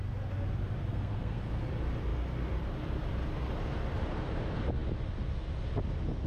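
Motorbike running at riding speed, a steady low rumble with wind buffeting the microphone. Two faint ticks come near the end.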